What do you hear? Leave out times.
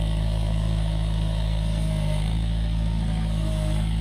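Backhoe engine running steadily.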